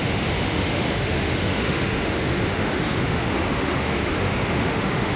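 Wind blowing over the microphone: a steady rushing hiss with low, uneven buffeting.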